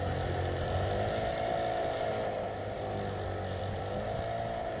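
Small boat's outboard motor running steadily, its pitch wavering slightly up and down.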